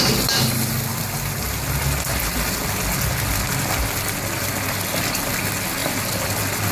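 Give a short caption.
Sauce sizzling and bubbling in a steel wok, stirred with a perforated metal spatula that scrapes and clinks against the pan.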